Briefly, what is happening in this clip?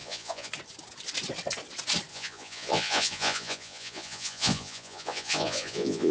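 Irregular slaps, knocks and scrapes of masonry work: a brush splashing cement slurry onto a bare wall and a trowel working a sand-and-cement mix.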